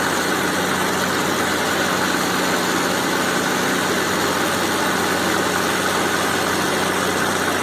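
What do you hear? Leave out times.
Carnival ride machinery running with a steady low hum.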